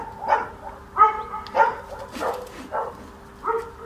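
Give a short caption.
Small dog barking over and over at a cat perched out of reach.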